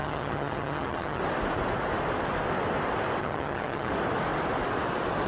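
River water rushing steadily over a shallow, rocky riffle.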